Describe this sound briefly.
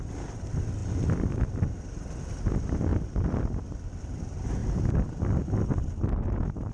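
Motorcycle engine running under way on a rough dirt track, heard through heavy wind buffeting on a helmet-mounted microphone, the rumble rising and falling with frequent jolts from the uneven ground.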